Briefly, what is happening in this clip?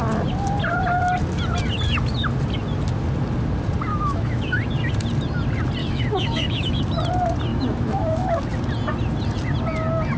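Flock of young chickens (Australorps, Barred Rocks and Silkies) clucking and giving many short chirping calls while foraging, with scattered short clicks from pecking and scratching in the mulch.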